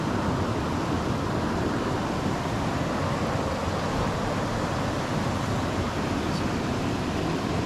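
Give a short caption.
Fast, murky river water rushing over rocks and rapids: a steady, even rushing noise.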